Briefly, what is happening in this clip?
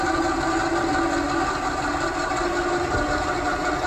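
Electric motor of an Autolift motorhome stabiliser leg running steadily, a whine holding one pitch as it drives the leg.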